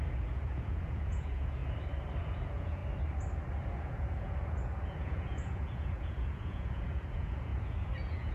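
Early-morning outdoor ambience: a steady low rumble with a few brief, faint high bird chirps scattered through it.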